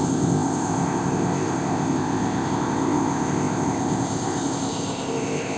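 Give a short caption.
Farm tractor running with its mounted pesticide sprayer, a steady engine hum that grows gradually louder as the tractor approaches.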